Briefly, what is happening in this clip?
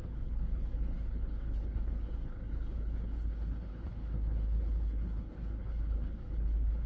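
Car slowly creeping in a queue, heard from inside as a steady low rumble with a faint steady hum.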